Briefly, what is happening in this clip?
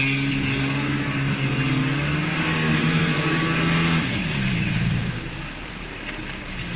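Jet ski engine running at speed, its pitch rising and falling several times as the throttle is worked, over a steady hiss.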